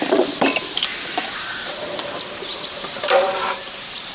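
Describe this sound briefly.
Large glass jars of fruit compote knocking as they are set down on a wooden table.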